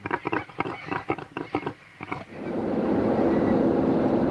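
A pig grunting in a quick, even series of short grunts, about four or five a second, which sounded like severe indigestion. About two and a half seconds in it gives way to the steady drone of engine and road noise inside a four-wheel drive's cab, travelling at speed on a sealed highway.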